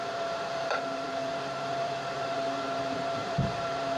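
Steady electrical hum and hiss with a faint high whine between radio transmissions, with a sharp click about a second in and a short low thump about three and a half seconds in.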